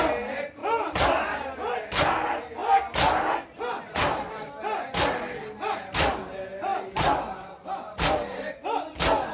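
A crowd of mourners doing matam, beating their bare chests with open hands in unison: one loud slap about every second. Men's voices shout between the strikes.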